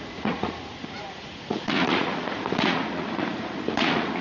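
Aerial fireworks shells bursting at a distance: a series of sharp bangs, each with a short rumbling echo, the loudest about two and four seconds in.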